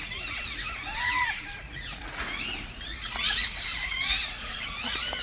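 Many birds chirping and calling at once, short overlapping whistled notes, with a louder burst of calls about three seconds in.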